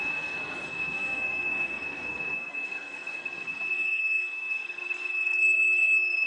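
Wheels of passing coal hopper cars squealing against the rail in one steady high tone, over the rumble and rattle of the train. The low rumble drops away about two and a half seconds in, and a lower steady squeal joins a little later.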